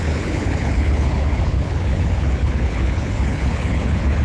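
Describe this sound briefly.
Road traffic crawling along a snow-covered street.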